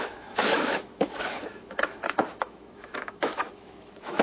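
A hard plastic tool case being handled on a workbench: rubbing and scraping noise at first, then a series of sharp clicks and knocks as the case is worked open.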